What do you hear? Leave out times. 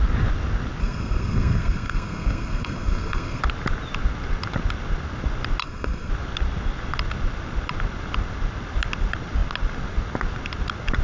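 Rain.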